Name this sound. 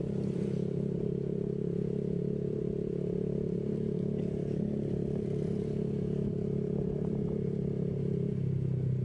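motorcycle engine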